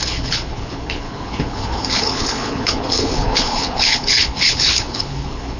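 Fingers rubbing a patch of flip sequins on a board-book page: a faint, scratchy rustle in a run of short strokes.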